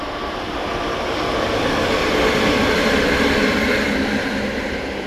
Sound effects > Vehicles
Tram 2025-10-27 klo 20.13.02 97
Public-transport, Tram